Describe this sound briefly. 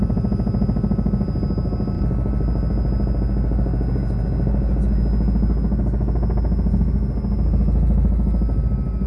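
Helicopter engine and rotor noise heard from inside the cockpit in steady cruise, a constant drone with a steady high whine.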